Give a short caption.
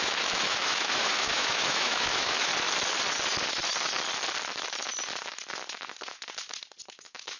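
A large mass of fireworks going off at once in a dense, continuous crackle.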